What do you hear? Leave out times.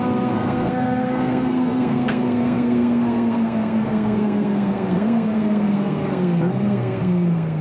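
Honda Civic EG race car engine at racing revs, heard from inside the cabin.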